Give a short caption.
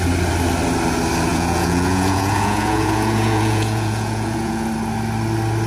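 Zero-turn riding mower's engine running under load while mowing through leaves.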